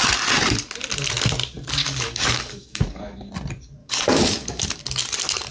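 Foil-wrapped baseball card jumbo packs crinkling as they are handled, then one being torn open: bursts of rustling and crackling with a short lull about three seconds in.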